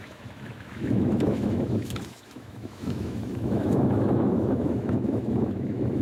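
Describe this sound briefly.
Wind gusting across an outdoor microphone.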